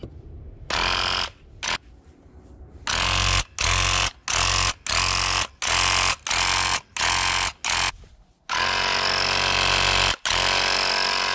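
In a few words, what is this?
paint sprayer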